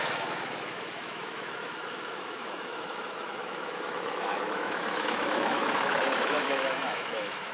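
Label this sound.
engine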